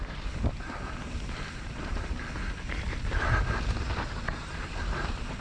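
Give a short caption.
Mountain bike ridden fast down a wet dirt trail: wind buffets the microphone over a constant low rumble of tyres on mud and leaves, with frequent small knocks and rattles from the bike over bumps.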